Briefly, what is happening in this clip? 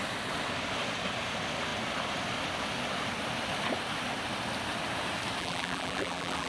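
Steady rush of a small waterfall and stream pouring into a rocky pool, with the light splashing of a dog swimming through the water.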